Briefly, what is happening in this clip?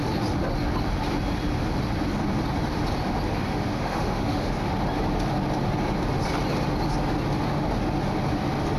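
Electric train running, heard from inside the passenger car: a steady rumble of wheels on rail.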